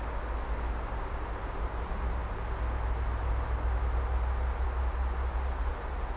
small tunnel under railroad with strange resonance, 35 meters long, 1,5 meter wide, at one end 3 meters high, other end 1.6 meters high. Recorded using 2 shotgun microphones: right channel at one end pointing to the forest, left channel at the other end pointing inside the tunnel.
Hann. Münden, Germany, 6 August 2014